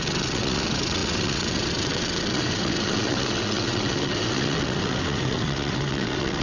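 Engine of a Baltmotors Barboss motorized ice-towing unit running steadily as it pulls the rider across lake ice, at an even pitch and level throughout.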